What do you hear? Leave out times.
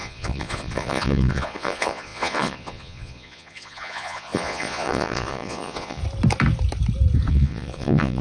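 Water sloshing as a pool skimmer net is drawn through a swimming pool, with a few sharp knocks as hollow plastic eggs bump together in the net.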